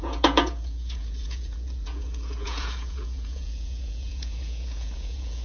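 A donut frying in hot oil in a deep fryer, giving a steady sizzle, with a couple of sharp clicks near the start as metal tongs reach into the wire basket to pull out the parchment paper.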